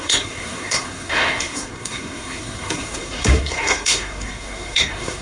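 Spoons and forks clinking now and then against plates during a meal, with one louder, deeper thump about three and a half seconds in.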